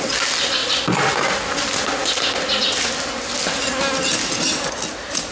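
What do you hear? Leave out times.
Knife scraping scales off fish on a plastic box lid.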